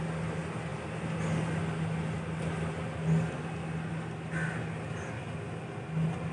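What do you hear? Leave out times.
A steady low engine drone holding one pitch, over general outdoor noise.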